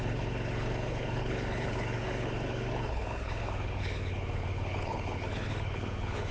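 Adventure motorcycle engine running at low speed on a rough dirt track, its note shifting about halfway through as the throttle or gear changes.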